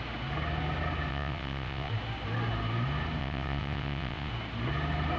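A 4x4's engine revving up and down repeatedly under load as a vehicle is driven and pushed through deep floodwater.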